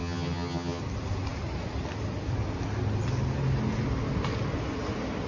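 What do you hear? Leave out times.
Steady road-vehicle noise: an even low rumble with no distinct events.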